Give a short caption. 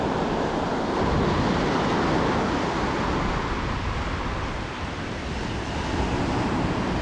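Pacific surf: waves breaking and foam washing up the sand, a steady wash of sea noise.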